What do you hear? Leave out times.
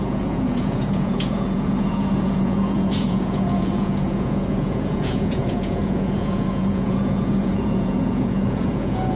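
Passenger train running, heard from inside an executive-class coach: a steady rumble under a constant low hum, with a few scattered sharp clicks.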